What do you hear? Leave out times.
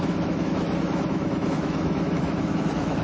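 Small passenger boat's engine running steadily under way, a constant low drone with the rush of water from the churning wake.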